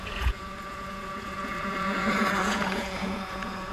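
Motor whine of a Pro Boat Shockwave 26 RC deep-V boat with a brushless electric motor, a steady pitched hum that swells to its loudest about halfway through and then fades. Water sloshes low against the microphone in the first half second.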